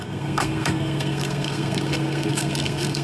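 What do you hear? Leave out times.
Steady hum of the space station's cabin ventilation, with a few clicks and crinkles from food packaging being handled.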